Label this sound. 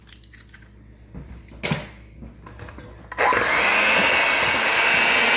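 hand mixer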